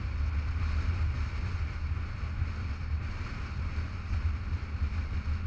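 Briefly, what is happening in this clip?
Motorcycle riding at a steady cruising speed, with a steady low wind rumble buffeting the camera microphone over the engine and road noise.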